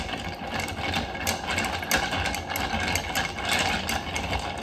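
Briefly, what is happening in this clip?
Bar spoon stirring ice in a glass mixing mug: a quick, continuous run of clinks and rattles as the ice cubes are pushed around against the glass.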